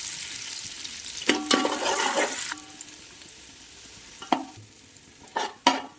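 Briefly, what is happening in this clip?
Sliced onions frying in hot oil in a metal pot.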